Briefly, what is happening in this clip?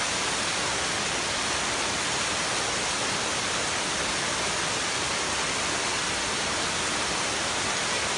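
Whitewater rapid rushing over rocks: a steady, even rush of water that does not change.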